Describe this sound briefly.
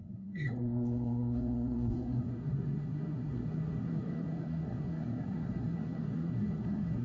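Microwave oven started with a short button beep.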